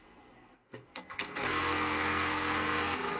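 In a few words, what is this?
sewing machine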